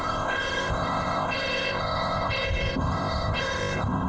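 A police car's two-tone siren, switching between two pitches about every half second, over the car's engine and road noise. The siren stops about three and a half seconds in, leaving the engine's steady hum.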